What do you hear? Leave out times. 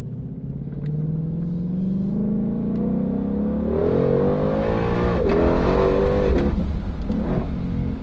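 The 2020 Ford Shelby GT500's supercharged 5.2-litre V8 pulls under throttle. Its pitch rises and falls several times as the dual-clutch gearbox changes gear.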